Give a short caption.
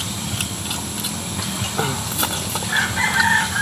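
Domestic fowl calling.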